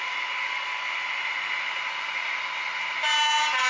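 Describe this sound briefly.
Model-railway sound decoder playing a Class 43 HST power car's diesel engine through the model's small speaker.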